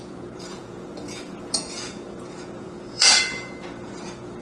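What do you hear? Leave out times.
Metal fork scraping and tapping on a ceramic dinner plate in scattered light clicks.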